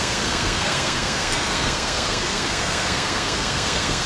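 A steady rush of flowing water, like a stream or waterfall, loud and even throughout.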